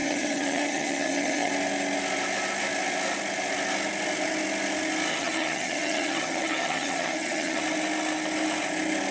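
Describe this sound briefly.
Benchtop band saw running and cutting through a small block of wood.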